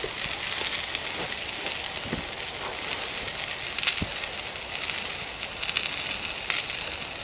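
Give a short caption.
Wood fire crackling with scattered small pops.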